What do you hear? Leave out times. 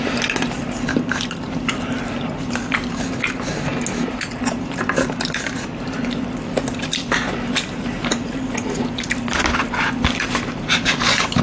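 Close-miked eating sounds: a metal spoon clicking and scraping in a plastic takeout container, and wet chewing of rice porridge, as many short clicks through the whole stretch.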